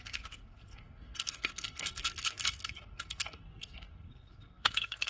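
Small pressed candy tablets rattling and clicking against a plastic Batman-head dispenser as they are shaken out into a palm, in several quick clusters of clicks.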